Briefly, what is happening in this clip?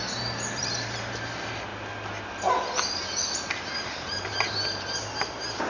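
Birds chirping in two spells.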